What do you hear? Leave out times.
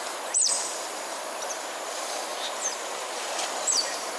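A steady background hum with several short, high chirps that drop in pitch.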